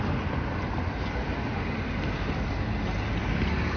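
Street traffic: cars driving past close by on a city avenue, a steady rumble of engines and tyres, with some wind noise on the microphone.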